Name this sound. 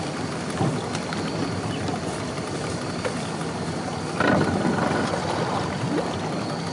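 rumble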